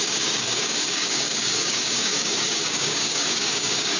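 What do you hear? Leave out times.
Plasma cutter torch cutting through metal plate: a loud, steady hiss of the arc and air.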